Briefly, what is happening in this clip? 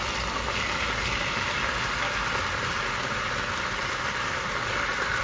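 Thinly sliced ribeye frying in oil in a nonstick pan.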